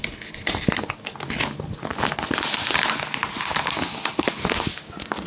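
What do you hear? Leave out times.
Water-damaged magazine pages being turned and handled, the stiff paper crinkling and crackling in irregular bursts with short pauses between them.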